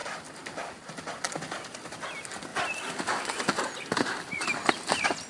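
A horse's hoofbeats on the dirt footing of a round pen as it lopes around the rail, a run of dull repeated thuds. A bird chirps a few times near the end.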